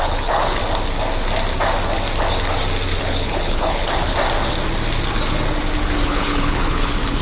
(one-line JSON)
{"title": "金山里6鄰, Guanxi Township - In the old bridge", "date": "2017-08-14 16:43:00", "description": "In the old bridge, birds, Construction beating, river, Binaural recordings, Sony PCM D100+ Soundman OKM II", "latitude": "24.77", "longitude": "121.22", "altitude": "215", "timezone": "Asia/Taipei"}